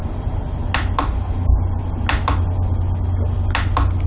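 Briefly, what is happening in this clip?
Computer mouse button clicking.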